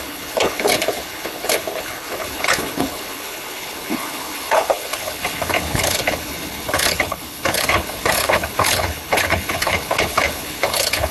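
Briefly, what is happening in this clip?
Hand tools and metal parts clicking and clinking irregularly, sometimes several clicks in quick succession, as work goes on fitting a jet ski engine onto its mounts.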